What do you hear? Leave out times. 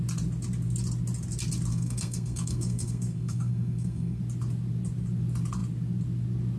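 Typing on a low-profile computer keyboard: quick runs of key clicks in bursts.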